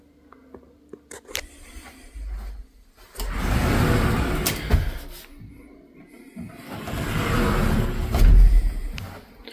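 Interior doors being opened: two swells of rustling, swishing noise, the second ending in a loud thump near the end.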